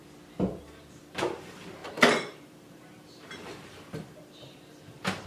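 Sideboard cabinet doors and drawers being opened and shut, with things knocked about inside as they are put away. It comes as a series of about six sharp knocks and clunks, the loudest a little over one and a half seconds in.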